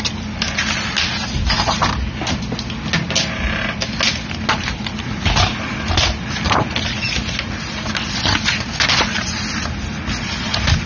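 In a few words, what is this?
paper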